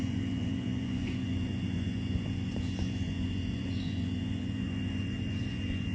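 Steady low electrical hum with a thin high-pitched whine above it, and a couple of faint ticks near the middle.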